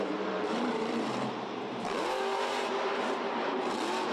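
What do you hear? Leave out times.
Monster truck's supercharged V8 engine revving hard, its pitch climbing and falling with the throttle.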